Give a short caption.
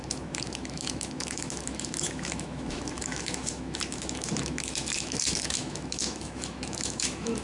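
Plastic chocolate-bar wrappers crinkling and crackling as hands handle them and tear one open.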